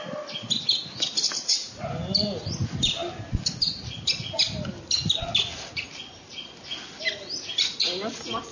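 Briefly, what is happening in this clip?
A puppy sucking and smacking at a small milk bottle, making many quick wet clicks, mixed with short high squeaks and whimpers from a young animal.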